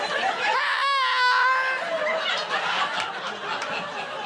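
A loud, drawn-out "haaaa" whoop, held for about a second with a wavering pitch, followed by a roomful of people laughing and chattering.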